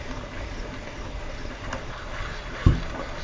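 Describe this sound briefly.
Bolt being screwed by hand into a barrel nut at the top corner of a changing-table frame: faint handling and turning noise.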